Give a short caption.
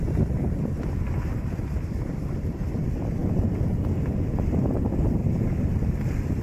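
Car driving along a dirt road: a steady low rumble of tyres and engine, with wind buffeting the microphone at the side window.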